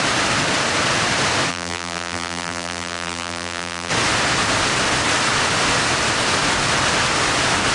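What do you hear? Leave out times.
Steady, even rushing hiss with no change in level and no other sound standing out.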